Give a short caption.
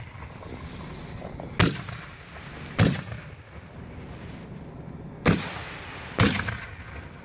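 Strobe mine shells firing one after another from a rack.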